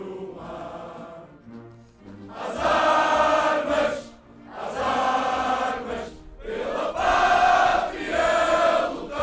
Parque Eduardo VII, Lisboa, Portugal - Portuguese National Anthem sung by military and civilians
Parque Eduardo VII, Lisbon's Park near downtown.
The Portuguese National Anthem sung by students from the military school, while on formation and the bystanders who were watching.
Recorded with Zoom H6n using the XY capsule with wind foam protection.